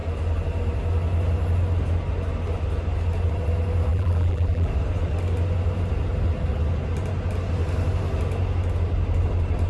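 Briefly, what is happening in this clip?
Volvo B5L hybrid double-decker bus heard from inside on the upper deck while under way: a steady low drone with road noise and occasional rattles.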